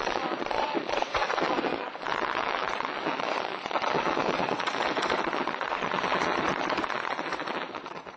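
Sustained automatic machine-gun fire, shots coming so fast they run together, with a brief lull about two seconds in; it cuts off suddenly near the end.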